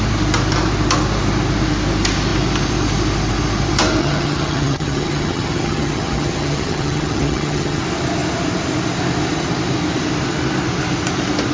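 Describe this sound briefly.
Steady rushing noise of a huge steel karahi of grated carrots cooking over a strong fire, with scattered clinks and scrapes of a long metal spatula against the pan as the carrots are stirred.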